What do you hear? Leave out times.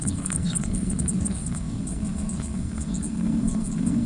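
Blue tit nestlings begging with rapid, very high-pitched cheeping inside the nest box as a parent feeds them. Faint scratching and rustling in the nest material sits over a steady low hum.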